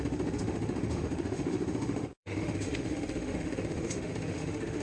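A small engine running steadily at idle, with a rapid even pulsing; it drops out for an instant about two and a half seconds in.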